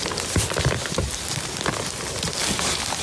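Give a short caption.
Close, faint rustling and crackling of a gloved hand pulling mushrooms out of wet moss, with scattered short snaps and crinkles as stems break and moss tears.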